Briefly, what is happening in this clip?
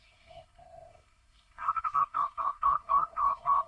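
Zebra dove (perkutut) singing.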